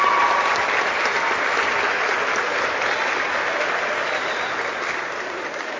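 Crowd applauding: a steady round of clapping that slowly dies down toward the end.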